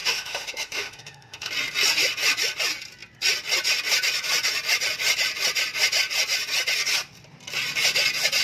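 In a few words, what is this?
sharpening stone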